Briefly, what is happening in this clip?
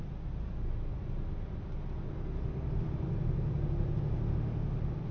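Heavy truck's diesel engine running steadily under way, with low road rumble, and a couple of brief clicks along the way.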